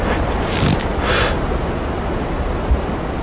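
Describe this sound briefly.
A man's frightened, ragged breathing through a bloodied nose and mouth.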